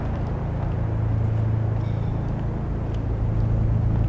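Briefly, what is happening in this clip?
Steady low rumble of street traffic with a constant low hum underneath, plus a few faint ticks.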